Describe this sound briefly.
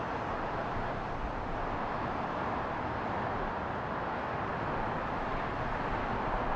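Street traffic noise: a steady wash of passing vehicles and road noise.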